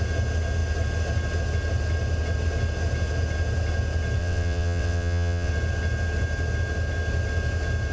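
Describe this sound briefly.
Diesel-electric freight locomotive idling while the train stands, a loud steady low drone with a constant high-pitched whine over it.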